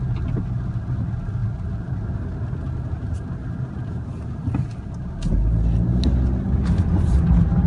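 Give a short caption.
Engine of a 2015 Audi S3, a turbocharged 2.0-litre four-cylinder, heard from inside the cabin while it drives slowly: a steady low drone over tyre noise, with a few sharp clicks.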